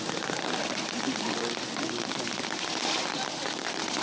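A dense, irregular patter of many small sharp ticks, like raindrops falling close by.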